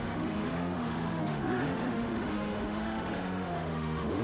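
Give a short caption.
Yamaha YZ motocross bike engine, heard close up from a bike-mounted camera, revving hard and dropping back again and again as the rider opens and shuts the throttle around the track.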